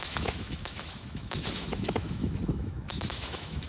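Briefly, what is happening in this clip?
Consumer fireworks going off.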